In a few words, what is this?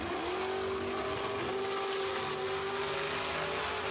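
race car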